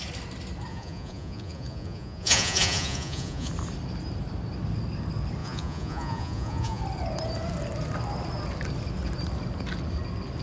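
Outdoor background noise: a low steady rumble and a thin steady high whine, broken by a brief loud burst of noise about two and a half seconds in.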